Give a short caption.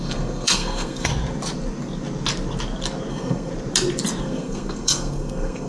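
Close-up eating sounds: quiet chewing, broken by several sharp clicks spaced through it.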